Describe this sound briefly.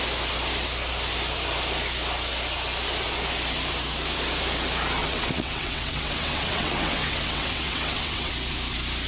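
Pressure washer wand spraying through a 40-degree tip onto brick, a steady hiss of water jetting against the masonry to knock down green growth and cement residue. A steady low hum runs underneath.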